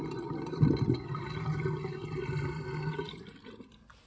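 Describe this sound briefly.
Water draining down a sink's perforated stainless strainer, gurgling.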